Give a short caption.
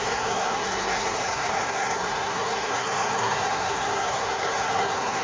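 Gravure copper cylinder polishing machine running: its high-speed motor drives a cloth polishing wheel against the rotating copper cylinder, mirror-polishing the copper layer before engraving.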